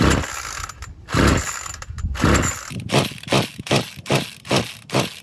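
Recoil pull-starter of a Troy-Bilt two-stroke string trimmer being yanked repeatedly with the choke on: three slow pulls, then a quicker run of short pulls, the engine cranking without firing.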